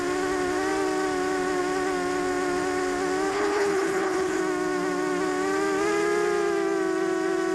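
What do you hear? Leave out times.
Diatone 250 quadcopter's motors and propellers buzzing steadily as it flies, heard through its onboard camera.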